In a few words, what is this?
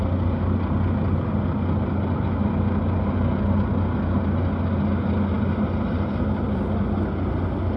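ship engine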